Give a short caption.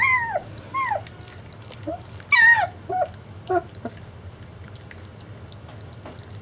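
German Shepherd puppies whining and whimpering in short high-pitched calls that drop in pitch. They come in bursts.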